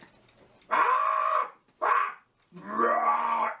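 A puppeteer's voice making animal-like hippo calls for a hippo puppet: three calls, a long one, a short one, then a longer one that starts with a rising pitch.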